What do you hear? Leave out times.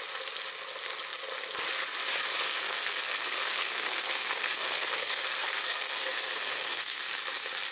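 Rice and red sauce sizzling on a hot tabletop hot plate.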